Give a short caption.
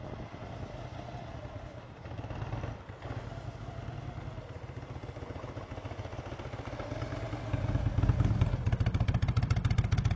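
Harley-Davidson Electra Glide Ultra Limited trike's V-twin engine running at low riding speed.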